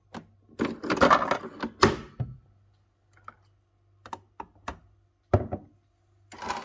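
Clicks and clattering from handling a Nespresso capsule coffee machine and a drinking glass: the machine's chrome lever lifted, and the glass taken from under the spout and set down with a thud about five and a half seconds in.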